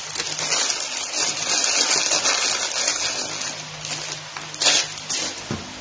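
Soft rustling of hands handling a bundle of small craft flower stamens, with a brief louder rustle about four and a half seconds in.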